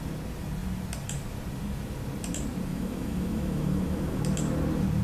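Computer mouse clicking three times, each a quick pair of clicks, over a steady low hum.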